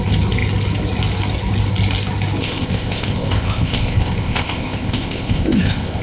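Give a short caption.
Chicken burger patties sizzling in hot oil in a nonstick grill pan.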